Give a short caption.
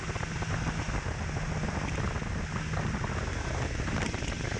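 Snowmobile engine running at a steady cruising speed, a constant low drone, with wind rushing over the microphone and a crackling hiss from the track on the snow.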